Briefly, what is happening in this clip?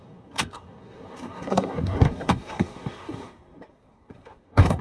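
Movement inside a car: rustling and light clicks.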